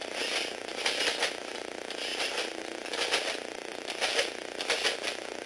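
Plastic Lego Technic gears and linkages of a model bulldozer working in short bursts, a grinding, ratcheting clatter about six times, each burst under half a second.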